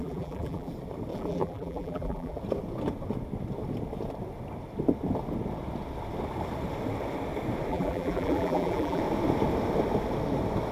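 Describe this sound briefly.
Suzuki Jimny crawling at walking pace over a stony riverbed, heard through its dashcam: tyres crunching on gravel with scattered knocks from stones.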